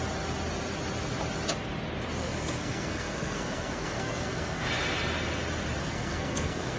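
Steady low hum of a hydraulic brake-pad hot press running, with a stretch of hiss about halfway through. A sharp click comes about a second in, and two knocks come near the end.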